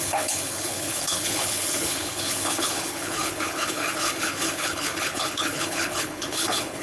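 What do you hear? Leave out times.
Steel ladle stirring a thick cream-and-masala gravy in a pressure cooker, with repeated clicks and scrapes of the ladle against the pan over a sizzle from the cooking gravy.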